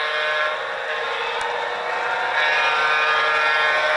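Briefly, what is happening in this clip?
Model freight train rolling past on its track.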